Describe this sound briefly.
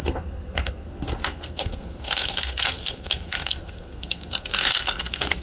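A foil Upper Deck hockey-card pack being torn open and crinkled by hand.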